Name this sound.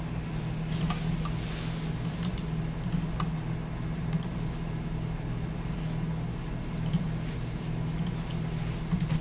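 computer mouse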